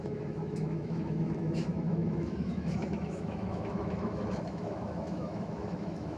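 BKM 321 trolleybus heard from inside the cabin as it pulls away from a stop and rolls down the street: a steady electric drive hum with a few held tones over road noise, and light rattles and ticks from the body.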